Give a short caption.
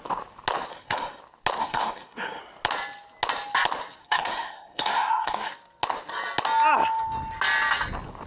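STI 2011 pistol firing a fast string of shots, mostly in quick pairs, through a practical-shooting stage.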